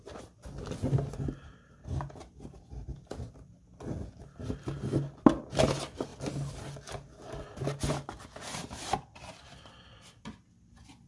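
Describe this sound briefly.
Hands opening a cardboard trading-card box: irregular scrapes, taps and rustles of the cardboard.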